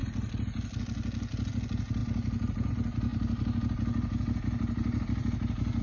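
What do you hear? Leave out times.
Ducati 1098's L-twin engine idling with the dry clutch clattering behind its open cover, the rattle typical of a Ducati dry clutch.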